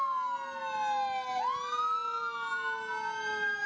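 Fire engine sirens wailing together. Their pitches sweep slowly up and down and overlap, while a lower tone sinks steadily underneath.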